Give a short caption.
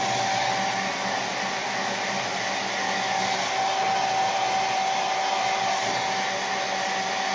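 Handheld hair dryer running steadily, a rushing blow of air with a steady whine from its motor, blowing on hair.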